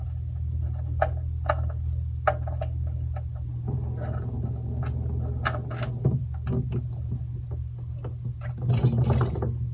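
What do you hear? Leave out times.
Light clicks and scrapes from the oil drain plug being unscrewed by hand, over a steady low hum.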